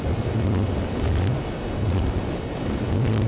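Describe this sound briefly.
Wind rushing and buffeting over the microphone of a camera riding on a Raptor RC glider in flight.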